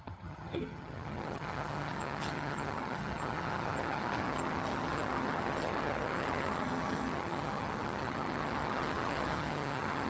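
Steady street traffic noise that comes up about a second in and holds evenly, with a brief voice sound just before it.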